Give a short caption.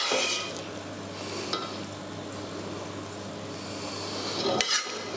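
A metal spoon scraping and knocking against a frying pan as the last of the tomato sauce is scooped out.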